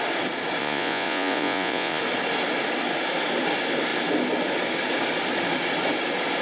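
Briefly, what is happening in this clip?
Passenger train coaches rolling past close by at speed: a loud, steady rush of wheels on rail.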